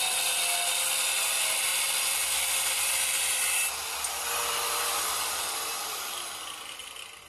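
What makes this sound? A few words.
angle grinder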